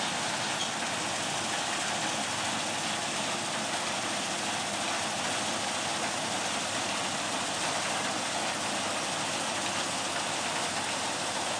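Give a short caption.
NS-920 4x4 combine harvester running while it cuts and threshes a standing crop: an even mechanical noise that holds steady throughout.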